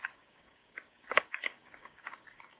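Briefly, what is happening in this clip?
A metal spoon scraping sauce out of a thin plastic food tray, giving sharp irregular clicks and short scrapes as the plastic flexes and the spoon knocks against it.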